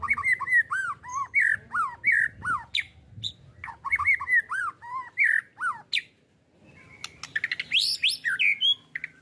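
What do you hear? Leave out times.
White-rumped shama singing: varied whistled phrases separated by short pauses.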